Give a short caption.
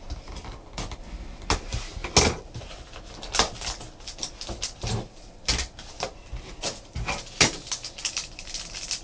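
Silver foil trading-card pack being torn open and crinkled by hand, with irregular crackles and clicks as the cards are handled.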